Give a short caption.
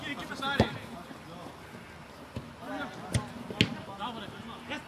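Distant shouts of players across an open football pitch, with several sharp thuds of a football being kicked spread through.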